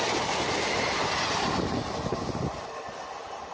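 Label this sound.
toy train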